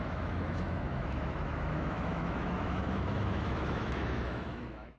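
Road traffic noise with a van's engine running close by: a steady low rumble under a wash of street noise, a little louder about three seconds in, cutting off suddenly near the end.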